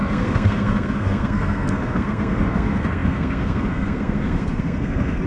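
Steady low rumble of a running engine, even throughout with no revving.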